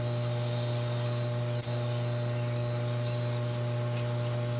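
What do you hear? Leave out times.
Steady low electrical hum, the loudest thing throughout, with scattered sharp clicks and brief rustles as hair is handled.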